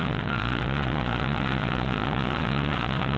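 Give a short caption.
Motorcycle engine running steadily at road speed, recorded from on the moving bike, under a loud rushing noise of wind on the microphone.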